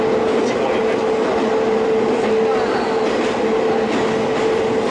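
Kobe Electric Railway 5000 series electric train running, heard from inside the passenger car: steady running noise with an even hum and the wheels clicking over rail joints now and then.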